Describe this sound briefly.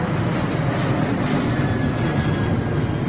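Ryanair Boeing 737-800's two jet engines at takeoff thrust as it climbs out, a loud broad roar.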